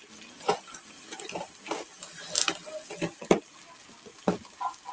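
Potato and fenugreek sabzi frying in an iron kadhai over a wood fire: a faint sizzle with several light clicks and knocks spread irregularly through it.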